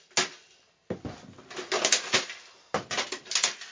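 Plastic cabinet and parts of a smashed Rank Arena TV radio cassette player clicking, rattling and cracking as it is handled and pried apart by hand. Two sharp knocks in the first half-second, then three spells of quick clatter.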